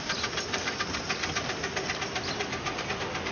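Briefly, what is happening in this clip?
Miniature steam train running past with its loaded passenger cars.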